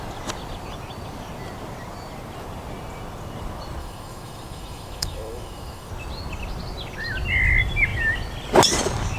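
Golf driver striking a teed ball: one sharp crack about eight and a half seconds in, by far the loudest sound. Birds chirp faintly in the quiet background.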